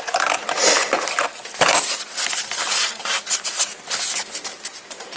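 Paper tissue rustling and crinkling in the hands, with small irregular clicks and taps from handling a small plastic bottle. The rustling thins out toward the end.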